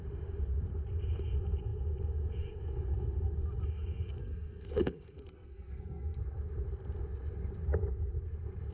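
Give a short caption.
Wind buffeting the camera's microphone in a constant low rumble over rushing water as a Hobie Cat 16 catamaran sails at speed through chop. Sharp slaps of spray hit the camera several times.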